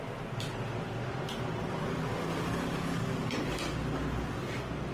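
Fork and spoon clinking against plates while eating: a few light clinks, the sharpest about three and a half seconds in, over a steady low background hum.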